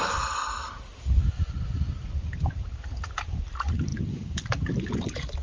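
Water sloshing in a plastic tub, with drips and small splashes as a wet puppy is dipped and its soaked fur squeezed out. A brief pitched cry sounds near the start.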